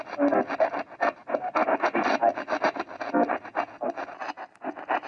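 AM/FM radio used as a spirit box, sweeping through the band: a rapid, choppy stream of static and broken fragments of broadcast sound, with a brief dip near the end.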